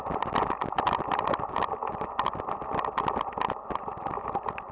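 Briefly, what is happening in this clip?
Mountain bike descending a rough, wet dirt trail, heard through a cheap action camera: a steady rushing of wind and movement with frequent irregular clicks and knocks as the bike and camera mount rattle over the bumps.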